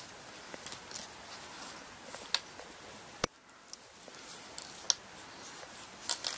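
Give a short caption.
Close handling sounds of hand-sewing a zori's front toe thong with needle and thread: scattered light clicks, rustles and thread being drawn through, with a few sharper ticks.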